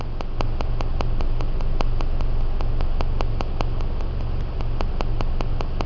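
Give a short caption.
Steady low rumble of a car driving on the road, heard from inside the cabin.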